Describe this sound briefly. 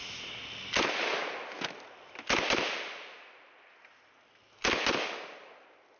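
AK-47 rifle fired semi-automatically.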